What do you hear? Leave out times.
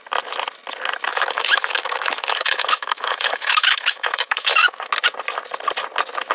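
Irregular clicking, ticking and scraping of hand tools and small parts: a hex driver working screws on a plastic RC car chassis while small pieces are handled and set down.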